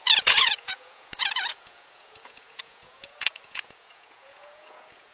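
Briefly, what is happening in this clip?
Metal scraper squeaking as it is pushed across a plastic go-kart body panel in short strokes.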